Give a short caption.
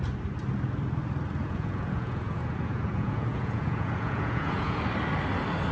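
A motor vehicle passing.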